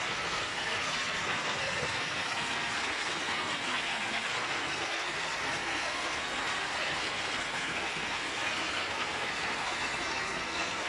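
Torrential rain pouring down in a strong wind: a steady, loud hiss.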